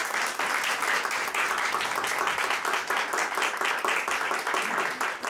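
A small group clapping, a steady round of applause that cuts off suddenly near the end.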